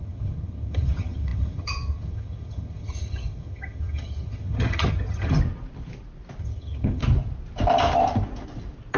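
Almond milk poured from a carton into a measuring cup and onto oatmeal in a bowl, amid light clinks of kitchenware. A sharp knock near the end, the loudest sound, as the carton and cup are set down on the counter.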